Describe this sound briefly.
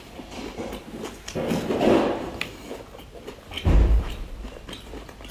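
Close-up biting and chewing of crisp round biscuit sandwiches with a crunchy coated filling: irregular crunches and crackles, with softer chewing between bites.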